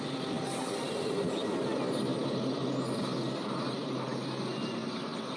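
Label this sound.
birds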